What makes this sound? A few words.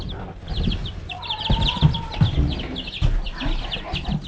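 chick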